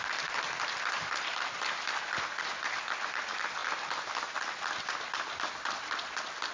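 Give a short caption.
Applause from a small audience.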